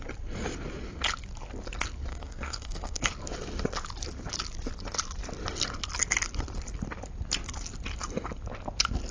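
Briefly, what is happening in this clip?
Close-miked eating of chicken leg curry.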